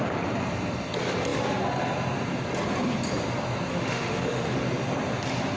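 Badminton rackets striking a shuttlecock during a rally: a series of sharp clicks about once a second, the first the loudest, over the steady noise of a large hall.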